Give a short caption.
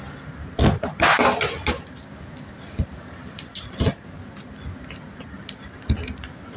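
Slime being squished and played with: irregular small clicks and pops.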